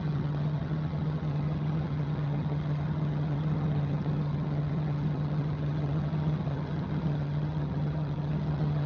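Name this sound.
vehicle engine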